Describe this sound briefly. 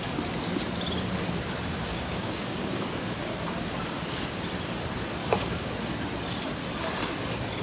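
Steady high-pitched drone of insects, crickets or cicadas, with a few short sharp clicks spread through it.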